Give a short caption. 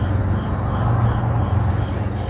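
Evening outdoor ambience: a steady low hum.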